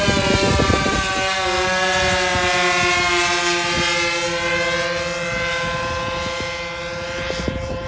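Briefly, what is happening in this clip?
Twin Evolution gas engines of a Cessna 337 RC scale model, mounted front and rear in push-pull, running steadily in flight.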